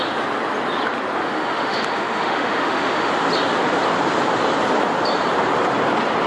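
Boeing 777 airliner on approach with gear down, its twin jet engines making a steady rushing noise that grows slowly louder as it comes nearer. Faint short high chirps sound every second or so.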